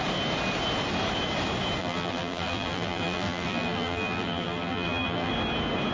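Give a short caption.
Ferry Blue Star Patmos's engines and propellers running as it manoeuvres stern-first onto the quay, a loud steady noise of machinery and churning propeller wash. A constant high whine sits over it.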